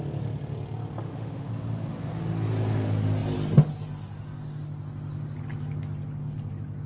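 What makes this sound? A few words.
engine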